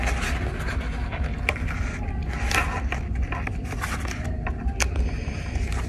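Pink duct tape being peeled and pressed down by hand onto craft foam: soft rustling and scraping with scattered small clicks, over a steady low room hum.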